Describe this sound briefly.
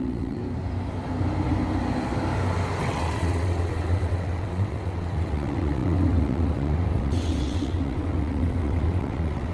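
Diesel train engine running with a steady low drone as the train moves along the platform.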